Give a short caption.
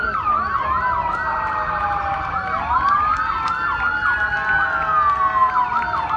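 Police car sirens sounding together.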